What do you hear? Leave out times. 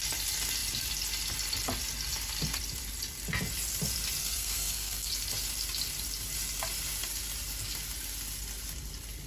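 Food sizzling in hot oil in a nonstick frying pan, with occasional short knocks of a wooden spatula stirring.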